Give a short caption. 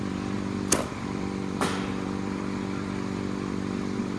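Softball batting practice in a cage: several sharp cracks of a bat hitting pitched softballs and of balls striking the netting.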